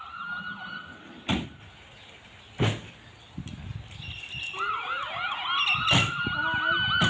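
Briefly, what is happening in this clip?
Fire pumper's siren approaching.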